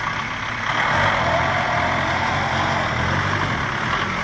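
Off-road Suzuki 4x4's engine running, getting louder about a second in and staying up, as under throttle.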